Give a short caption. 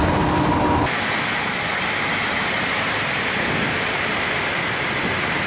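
Cappellotto CapStreet water-jet road-marking removal truck blasting paint off the asphalt: a loud, steady hiss.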